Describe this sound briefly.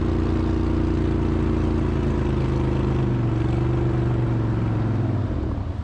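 Jon boat's gas outboard motor running.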